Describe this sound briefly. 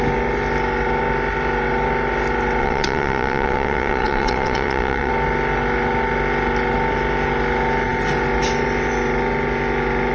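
Steady hum with several fixed pitches from a space heater running after being knocked over and broken, with a few faint clicks.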